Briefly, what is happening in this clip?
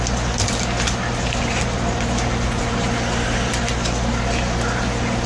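Trading cards being handled, giving a few soft clicks and rustles over a steady low hum.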